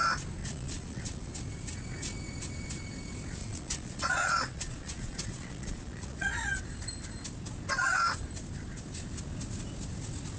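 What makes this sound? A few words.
birds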